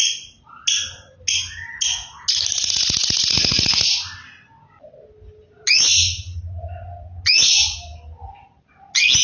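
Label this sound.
lovebird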